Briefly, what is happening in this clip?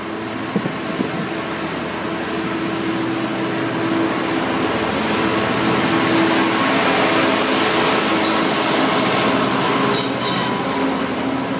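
Class 66 diesel locomotive passing close with a train of loaded coal hopper wagons.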